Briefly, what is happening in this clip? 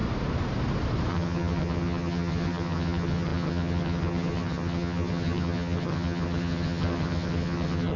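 Steady rushing of a white-water mountain stream cascading over rocks.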